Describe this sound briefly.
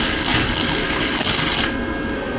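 Small Harbor Freight flux-core wire welder crackling and sputtering as a bead is laid.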